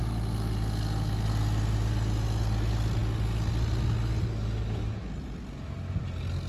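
Sonalika DI 35 tractor's diesel engine running steadily as it pulls a fully loaded soil trolley. About five seconds in, the engine note drops and becomes quieter.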